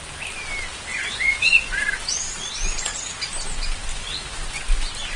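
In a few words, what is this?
rain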